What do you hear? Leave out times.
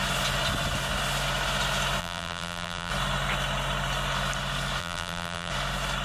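Tractor engine running steadily while it drives an automatic gun sprayer, with a steady hiss above the engine note.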